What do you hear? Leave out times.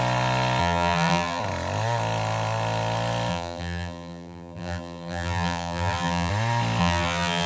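Two-stroke chainsaw cutting into a durian tree trunk, its engine pitch rising and falling over and over as the chain bites and frees in the wood.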